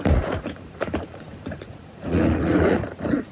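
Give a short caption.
A Coccinelle leather shoulder bag being handled: faint rustling and rubbing of the leather.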